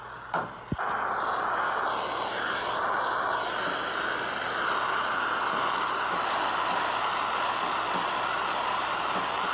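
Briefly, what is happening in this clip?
Gas torch flame running with a steady hiss as it heats body lead on a steel panel.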